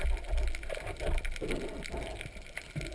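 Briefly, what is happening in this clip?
Sea water sloshing and gurgling around an underwater camera housing just below the surface, with uneven low rumbles and scattered knocks and clicks from the housing being moved and handled.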